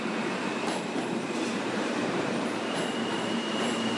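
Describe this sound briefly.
An R160 subway train pulls into the station, its wheels rumbling and clattering on the rails and growing louder as it comes alongside.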